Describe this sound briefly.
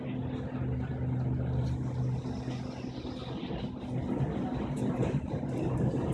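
Cabin of a Renfe Civia electric commuter train running at speed.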